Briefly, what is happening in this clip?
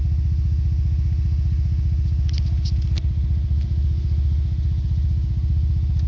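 Peugeot 207 1.6 THP turbocharged four-cylinder engine idling at about 1,000 rpm with a steady low pulsing, heard from inside the cabin, on a car with a faulty engine management system.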